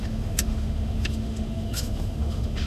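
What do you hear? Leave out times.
A person chewing and biting into a chicken ranch wrap, heard close up as irregular small clicks and smacks of the mouth. A steady low hum runs underneath.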